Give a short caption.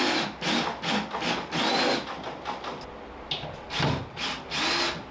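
Cordless drill driving screws into sheetrock overhead.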